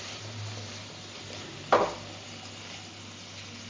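Chopped vegetables sizzling gently in a nonstick wok as they are stirred with a silicone spatula, with one sharp clink against the pan about two seconds in.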